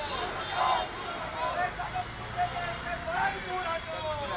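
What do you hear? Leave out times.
Protest crowd shouting slogans in raised, high-pitched voices, phrase after phrase.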